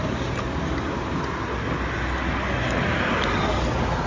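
Steady outdoor background rumble, the kind tagged as vehicle noise, with a faint murmur of other voices. It swells slightly about three seconds in.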